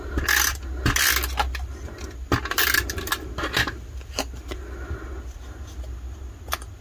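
Tape runner dragged across the back of a paper cutout in a few short scraping strokes, then a sharp click about three and a half seconds in and a smaller one soon after.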